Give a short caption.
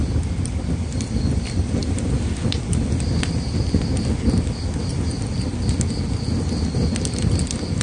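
Wood fire of split planks burning: a steady low rumble of flames with scattered sharp crackles and pops.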